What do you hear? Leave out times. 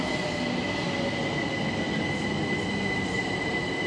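London Overground electric multiple unit pulling into an enclosed underground platform, its traction motors whining in a slowly falling pitch as it brakes, over a dense bed of wheel and rail noise. A steady high tone runs underneath.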